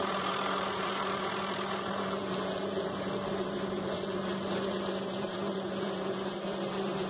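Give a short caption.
Helicopter hovering overhead with a slung long line, its rotor and engine noise loud and steady over a constant hum.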